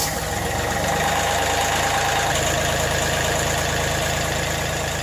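Kioti CK3510 tractor's three-cylinder common-rail diesel engine running steadily at idle just after starting, with a newly fitted standard V-belt driving the fan and alternator.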